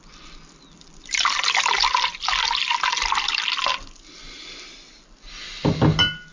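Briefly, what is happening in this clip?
Red wine pouring from a bottle into a stainless-steel measuring cup in two pours.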